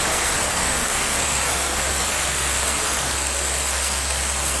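Steady rushing hiss of compressed air blowing muddy water and rock cuttings out of the borehole around the drill rod, with a faint drilling-rig engine hum underneath.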